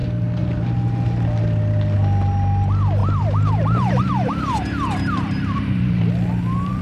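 Emergency vehicle sirens over a low engine hum. A two-tone hi-lo siren alternates at first, then changes to a fast yelp of about three sweeps a second, and a siren winds up near the end.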